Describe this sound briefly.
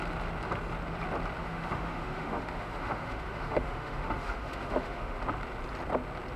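Raindrops ticking irregularly on a car's windshield and roof over the steady rumble and hiss of the car driving on a wet road.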